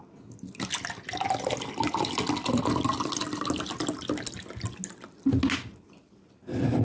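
Wet squelching with many small clicks as fingers pinch off and work a lump of fufu, followed by two short, louder sounds near the end.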